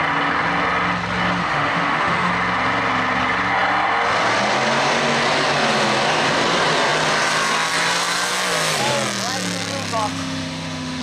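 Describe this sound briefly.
Engine of a 1959 Cadillac Coupe DeVille drag car running unevenly at the starting line.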